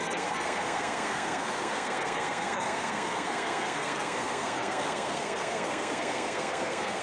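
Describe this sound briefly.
Fast creek water rushing over rocky rapids, a steady rushing noise.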